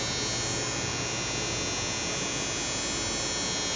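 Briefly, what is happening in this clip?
Steady electrical hum with a high buzz from the powered-up Ooya radial arm drill press, with no cutting or other sudden sounds.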